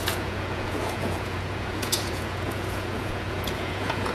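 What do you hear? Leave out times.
A few faint, short clicks, scattered unevenly, over a steady low electrical hum.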